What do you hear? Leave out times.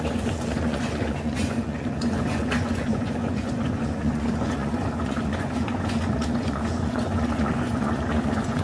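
Broth with bok choy simmering in a stainless steel saucepan: steady bubbling over a steady low hum, with a few light clicks of wooden chopsticks against the pot.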